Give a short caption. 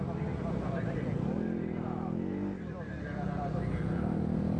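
Honda Grom's 125 cc single-cylinder engine revving up and down in repeated short bursts as it is ridden hard through tight turns, with other motorcycle engines running alongside.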